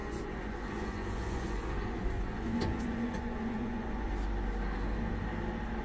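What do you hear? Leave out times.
Case IH Steiger 580 four-wheel-drive tractor running steadily under way, its diesel engine a low, even hum heard from inside the cab.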